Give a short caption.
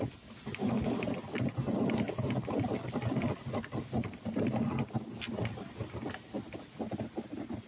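Wooden dog sled running over a snowy trail behind a team of Alaskan huskies.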